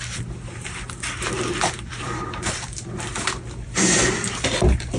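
Canvas knife sheath rustling faintly as it is handled, then a louder brush and a soft knock about four to five seconds in as it is laid down on a table.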